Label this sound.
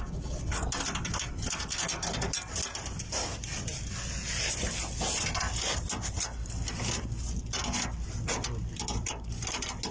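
handling noise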